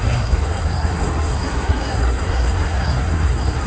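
Crickets chirping outdoors: a short high chirp repeats evenly about twice a second over a steady, higher insect trill, with a steady low rumble underneath.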